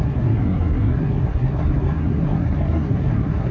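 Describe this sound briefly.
Cabin sound of a Fiat Tipo's 1.4 FIRE four-cylinder petrol engine cruising steadily at 90 km/h on cruise control, about 2,000 rpm: a low, even engine drone under tyre and road noise from winter tyres.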